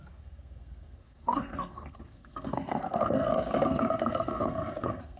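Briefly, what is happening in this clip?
Coffee poured from a glass French press into a ceramic cup.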